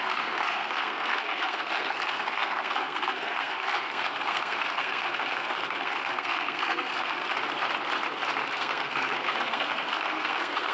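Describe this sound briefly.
A group of parliamentary deputies applauding, a steady crowd of hand claps greeting a bill just declared passed.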